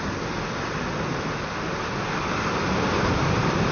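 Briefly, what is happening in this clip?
Ocean surf breaking over a shallow reef.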